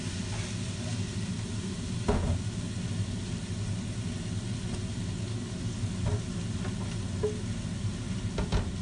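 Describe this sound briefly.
Sizzling in a wok on a gas burner, with a spatula stirring and a few sharp taps of the spatula against the pan, over a steady low hum.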